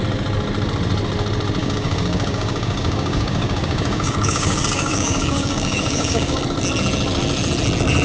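Small boat engine running steadily with a low, rhythmic rumble. A higher hiss comes in about three and a half seconds in.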